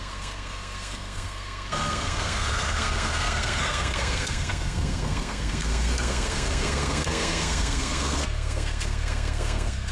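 Engine of a small mini truck on rubber snow tracks running at idle, then from about one and a half seconds in working harder as the tracked truck drives through deep snow, with whines that rise and fall. Some seven and a half seconds in it settles back to a steadier run.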